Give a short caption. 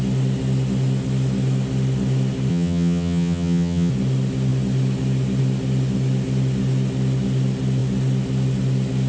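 The Cessna 310R's twin six-cylinder piston engines and propellers droning in cruise, heard inside the cockpit.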